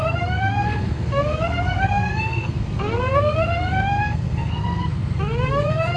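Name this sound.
siren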